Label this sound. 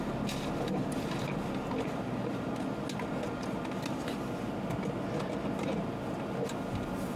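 ambient rumble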